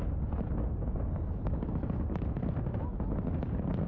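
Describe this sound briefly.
Fireworks display: dense, rapid crackling and popping from bursting gold shells, over a constant low rumble, loud throughout.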